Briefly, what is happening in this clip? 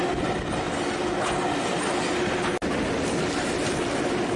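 Railway carriage running along the track, heard from on board: a steady rumble of wheels on rail with clickety-clack over the rail joints and a constant hum.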